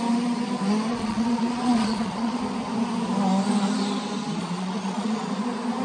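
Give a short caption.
Several 1/5-scale RC dirt oval cars racing together, their small two-stroke gas engines making a continuous buzzing drone whose pitches waver up and down as the cars accelerate and slow around the oval.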